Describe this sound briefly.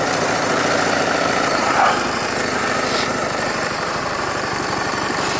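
Soviet motorcycle engine running steadily.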